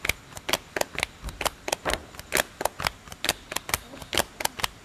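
A fast run of sharp clicks or snaps, about six a second, with stronger ones roughly every half second in a loose beat.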